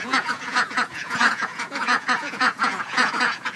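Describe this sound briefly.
A flock of Indian Runner ducks quacking.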